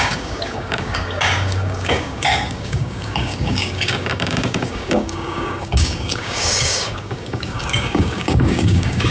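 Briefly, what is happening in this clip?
Metal fork and knife clinking and scraping against a ceramic dinner plate, a series of scattered light clicks as food is scooped and cut.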